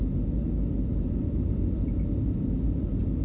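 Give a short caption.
Steady low drone of jet engines and rushing air inside the cabin of an Airbus A320neo during its climb after takeoff, heard from a window seat by the wing.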